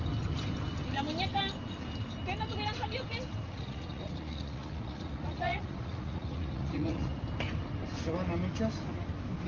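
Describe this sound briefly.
Street background with a steady low rumble of traffic, a few short wavering chirp-like calls and faint voices.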